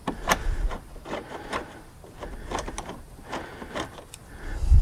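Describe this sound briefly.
Screwdriver clicking and scraping against the metal seat track and mounting screws of a Corvette seat as it is fastened to the floor: irregular sharp metallic clicks.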